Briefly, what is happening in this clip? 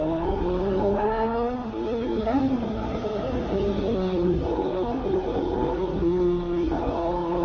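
Kawasaki Ninja ZX-6R's inline-four engine running under way, its pitch rising and falling as the throttle is opened and eased off.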